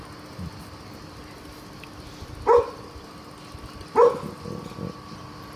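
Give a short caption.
A dog barking over and over.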